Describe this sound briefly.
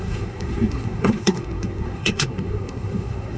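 Several sharp clicks and knocks inside the pickup's cab.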